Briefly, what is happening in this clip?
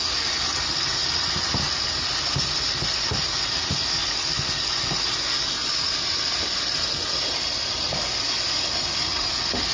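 Kitchen tap running steadily into a stainless steel sink while plastic colanders and a plate are scrubbed under it, with occasional knocks of the dishes against the sink.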